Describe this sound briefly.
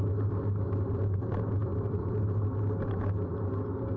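Steady loud rumble of riding along an asphalt road on a moving bicycle camera: wind on the microphone and tyre noise, with a low hum running under it.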